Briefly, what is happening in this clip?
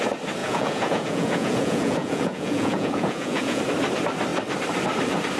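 Railway carriages running along the track, heard from aboard the train: a steady rumble with the clickety-clack of wheels over the rails.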